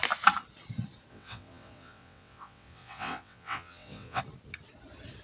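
Irregular light clicks and taps of handling, a dozen or so with quiet gaps between them, as a phone camera is shifted about and objects on a table are touched.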